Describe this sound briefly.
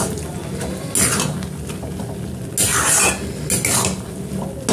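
A metal spatula scraping and knocking against a kadai as instant noodles and fried vegetables are stirred and tossed together.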